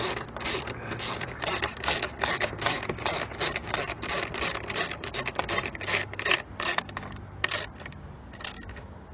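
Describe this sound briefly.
Ratchet wrench with a 9 mm socket on an extension driving in a screw, its pawl clicking rapidly on each back-swing.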